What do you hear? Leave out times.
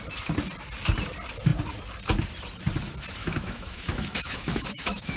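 Footsteps on a wooden boardwalk.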